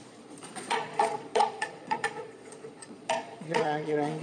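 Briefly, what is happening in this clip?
Hand tools striking and clinking on the steel oil pan of a Subaru EJ20 engine being dismantled.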